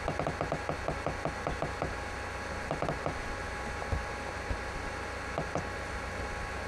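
Quick runs of sharp, hollow clicking taps: about five a second for two seconds, then a cluster of four about two and a half seconds in and a last pair near the end, over a steady low hum.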